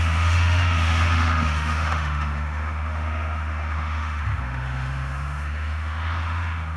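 Quad bike (ATV) engine running as it drives across snow, a steady hum whose pitch dips and rises a little with the throttle, easing slightly after about two seconds.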